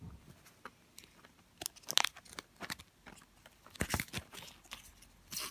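Plastic and paper toy packaging crinkling and tearing as it is pulled open by hand, in scattered short crackles, the loudest about two and four seconds in.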